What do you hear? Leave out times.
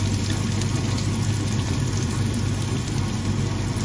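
Flour-coated chicken drumsticks frying in shallow oil in a frying pan: a steady sizzle and crackle that swells briefly a few times.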